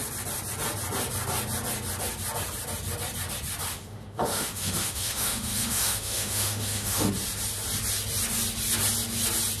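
Sandpaper rubbed by hand over the primer on a steel car fender in quick back-and-forth strokes, about three or four a second, with a short pause about three and a half seconds in. The primed panel is being scuffed so that body filler will bite into it.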